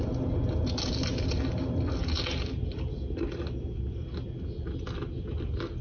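Biting into a crispy deep-fried egg roll: loud crunches of the fried wrapper about half a second in and again a little later, then quieter crunching as it is chewed.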